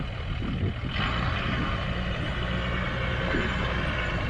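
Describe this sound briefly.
Off-road 4x4 jeep's engine running at low speed with a steady low rumble as it crawls along the track.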